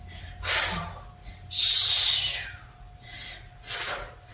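A woman breathing hard with the effort of kettlebell floor chest presses: three audible breaths, a short sharp one, a longer one, then another short one.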